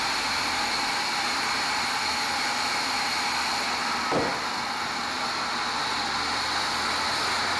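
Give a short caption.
Sawmill band saw running loud and steady while sawing small teak logs.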